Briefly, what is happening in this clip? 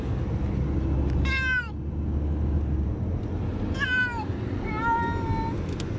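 A tabby cat meowing in distress during a car ride.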